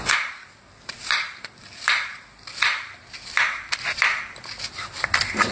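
Kitchen knife slicing peeled raw banana on a wooden cutting board: six sharp knocks of the blade reaching the board, about one every three quarters of a second, then a few lighter taps near the end.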